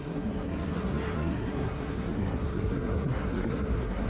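Express train running along the track: a steady rumble of wheels on rails mixed with rushing air, with a few sharp knocks from the wheels in the second half.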